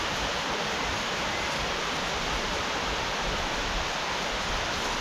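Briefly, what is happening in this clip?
Steady rushing of a nearby mountain stream, an even wash of water noise.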